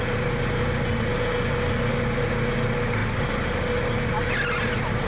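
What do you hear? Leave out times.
Petrol car engine idling rough and misfiring, heard from inside the cabin as a steady running hum. The misfire comes from a spark plug boot that was not seated properly, so the spark was arcing through the rubber boot to the engine body.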